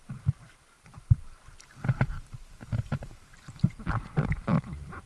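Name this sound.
water lapping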